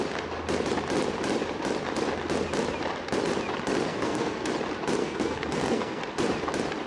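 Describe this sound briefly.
Fireworks display with aerial shells bursting into crackling stars over ground fountains: a dense, unbroken crackle of rapid small pops.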